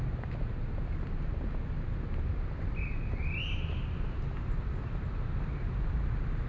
Sec., Minsheng E. Rd., Zhongshan Dist. - Walking on the road
Environmental sounds, Walking on the road, Motorcycle sound, Traffic Sound, Binaural recordings, Zoom H4n+ Soundman OKM II
Taipei City, Taiwan